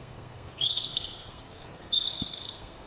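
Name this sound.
bird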